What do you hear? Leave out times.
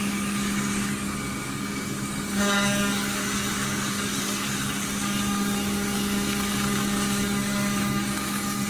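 Water-cooled CNC router spindle milling aluminium sheet with an end mill: a steady, high-pitched machining whine made of several steady tones, whose upper sound shifts as the cut moves along the letter outline.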